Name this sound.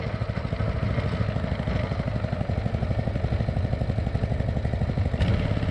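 boat engine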